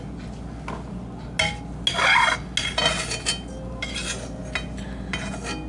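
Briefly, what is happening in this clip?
A spoon scraping and scooping cashews along the bottom of a metal wok.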